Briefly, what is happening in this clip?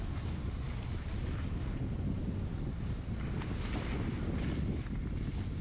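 Wind buffeting a camera microphone while skiing downhill at speed: a steady heavy rumble.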